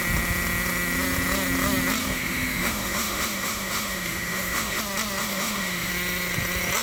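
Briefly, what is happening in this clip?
Kyosho Inferno ST 1/8-scale RC truggy's two-stroke nitro glow engine running at idle, a steady buzz with small brief rises and dips in pitch. The engine is new and not yet broken in, still stiff.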